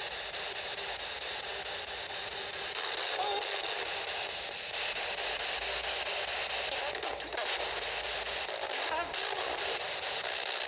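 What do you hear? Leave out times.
P-SB11 spirit box, a frequency-sweeping radio, hissing with static as it scans, with short louder snatches of broadcast sound breaking through several times.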